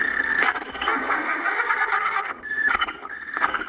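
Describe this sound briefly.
HPI Savage Flux radio-controlled truck driving, heard from on board: its brushless electric motor and gears whine, rising and falling in pitch with the throttle, over tyre noise on loose stones.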